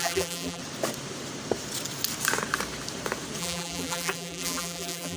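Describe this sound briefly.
Irregular light clicks and taps of plastic doll furniture and a doll being handled and set down on a plastic dollhouse floor, over a steady low background hum.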